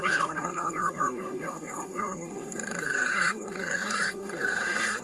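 Punai (green pigeon) whistling calls: a run of wavering notes gliding up and down, then three longer whistles near the end, over a steady background rush.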